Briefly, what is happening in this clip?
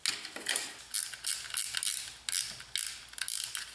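Ratcheting screwdriver clicking in quick runs of strokes as small screws are driven into a plastic tool case.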